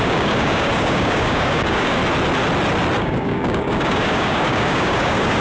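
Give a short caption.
Loud, steady wind buffeting the phone microphone on the bow of a boat under way.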